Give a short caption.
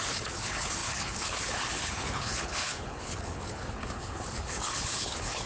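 Sticker sheets rustling and sliding against one another as they are leafed through by hand, in several short, soft rustles.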